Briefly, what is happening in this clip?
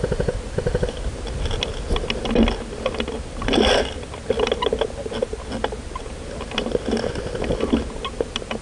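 Irregular crunching and rustling of dry leaves and handling noise around a rifle-mounted camera as the rifle is moved over the leaf-covered ground.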